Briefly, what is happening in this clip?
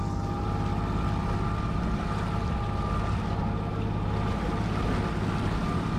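Motorboat engine running steadily at trolling speed.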